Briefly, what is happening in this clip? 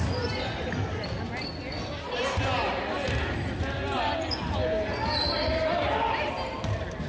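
Basketball being dribbled on a hardwood gym floor during play, the bounces ringing in a large hall, over constant voices from players and spectators.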